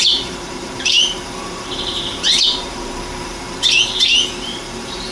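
European goldfinch singing: about five bursts of quick, sharply sweeping chirps with softer buzzy trills between them.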